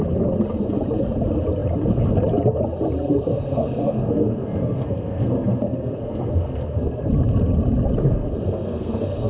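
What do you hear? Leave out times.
Underwater recording: a steady low rumble of water moving against the camera housing.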